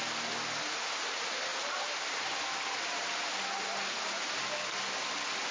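Steady rush of a waterfall: an even, unbroken hiss of falling water.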